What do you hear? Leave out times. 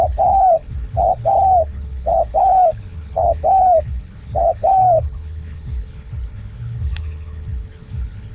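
Spotted dove cooing.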